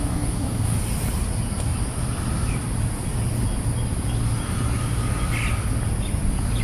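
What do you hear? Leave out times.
Evening chorus of insects: a steady, high-pitched, unbroken drone, over a low background rumble.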